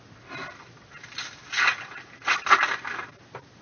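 Trading cards sliding against one another as a stack is flipped through by hand: several short scraping swishes.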